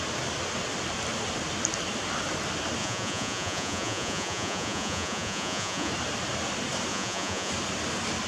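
Steady, even hiss with one faint click about one and a half seconds in.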